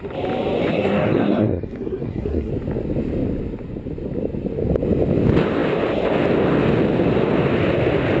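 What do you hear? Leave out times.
Wind buffeting a pole-mounted GoPro action camera's microphone in paragliding flight.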